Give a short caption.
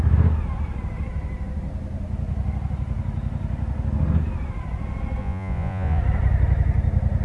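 Large motorcycle engine running at low speed through tight slow turns, its pitch rising and falling with the throttle.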